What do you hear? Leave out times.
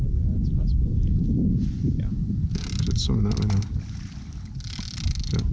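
Indistinct talk over a steady low rumble, with scattered short clicks.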